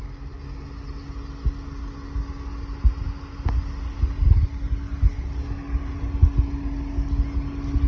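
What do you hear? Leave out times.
Wheeled forestry machine's diesel engine idling with a steady hum, broken by irregular low thumps.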